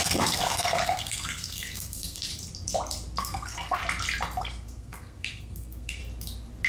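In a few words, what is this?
bathtub faucet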